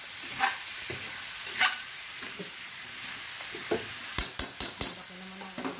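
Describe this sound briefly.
Pinakbet vegetables (squash, long beans, eggplant) stir-fried in a metal wok.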